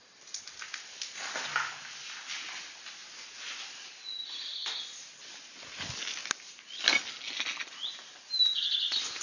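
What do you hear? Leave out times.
Footsteps on a debris-covered floor, irregular steps scuffing and crunching as someone walks.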